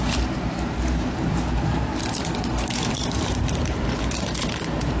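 Clear plastic packaging bag crinkling and rustling as it is handled, with irregular small crackles that are densest in the middle.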